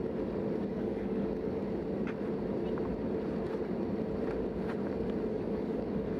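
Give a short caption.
Cabin noise of an Airbus A320neo taxiing: a steady engine rumble with a constant low hum and a higher hum over it.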